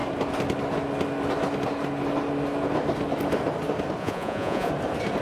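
Jomo Electric Railway 700-series electric train (ex-Keio Inokashira Line 3000 series) running along the line, heard from inside the carriage: steady wheel and running noise with a steady motor hum that fades out about three seconds in.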